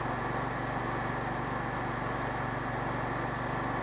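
Ride-on mower's Honda engine running steadily at full throttle with the cutting blades not yet engaged: an even, unchanging hum.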